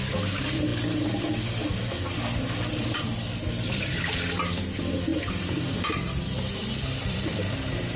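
Tap water running into and splashing off a stainless-steel pot as dried Kashmiri chillies are rinsed and the water is tipped out into the sink, with a few sharp clicks of the pot being handled.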